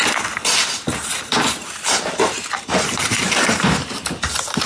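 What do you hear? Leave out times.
Paper slips and card rustling and crinkling as hands shuffle through them in a plastic tub.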